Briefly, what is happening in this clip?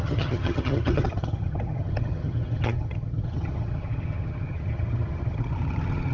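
Harley-Davidson V-twin motorcycle engine running while the bike is ridden, with wind rushing over the microphone.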